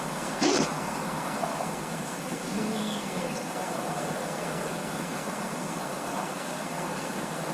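A moose snorting once about half a second in: a short, sharp blast of breath that is the loudest sound here, over a steady faint outdoor hiss.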